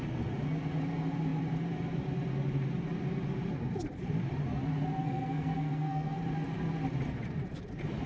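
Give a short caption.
Kioti compact tractor's diesel engine running under load while plowing snow with a front-mounted blade.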